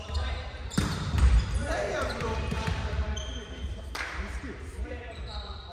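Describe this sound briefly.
Indoor volleyball rally in a gymnasium.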